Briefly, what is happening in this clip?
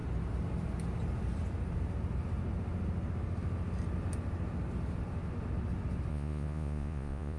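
Front-engined coach's diesel engine running steadily, heard from inside the cabin with road noise, as the bus cruises at a gentle 40-60 km/h.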